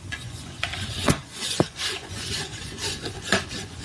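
Hands handling a small plastic object: rubbing and fumbling with a few sharp clicks, the loudest about a second in.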